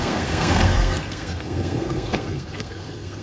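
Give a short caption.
Hands working in an RC monster truck's chassis during a servo swap.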